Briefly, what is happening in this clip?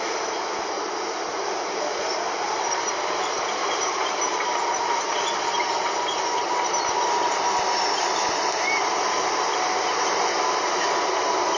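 Walking dragline's machinery running with a steady hiss.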